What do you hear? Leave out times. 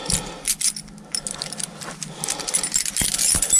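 Keys jangling and clicking.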